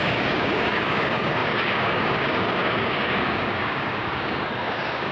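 Jet roar from a Boeing 787-8 Dreamliner's GEnx-1B turbofan engines at takeoff thrust during the takeoff roll. The roar is steady and grows a little quieter about three seconds in as the airliner rolls away.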